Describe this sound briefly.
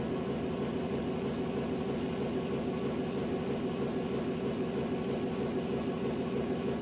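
Narwal Freo robot mop washing its mop pads in its base station: a steady mechanical hum from the motors.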